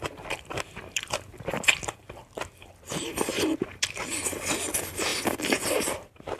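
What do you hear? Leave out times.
Close-up eating sounds: a person biting and chewing a meal of fried pork sausage, rice and fresh greens.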